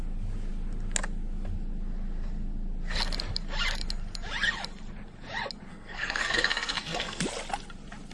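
Fishing reel being cranked to retrieve line, in several spells over the second half, after a single sharp click about a second in.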